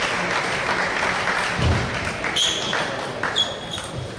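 Table tennis ball bounced on the table three or four times, each a sharp click with a short high ring, starting about halfway through. Before that comes a steady wash of hall noise and a dull thump about two seconds in.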